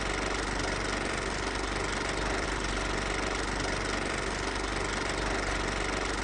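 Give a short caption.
Film projector running steadily, its motor whirring with a light mechanical rattle that does not change at all through the shots.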